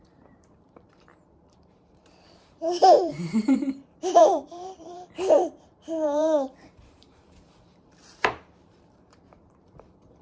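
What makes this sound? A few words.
baby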